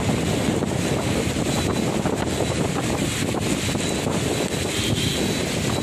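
Steady rushing noise of a car driving through heavy rain, with wind buffeting the microphone.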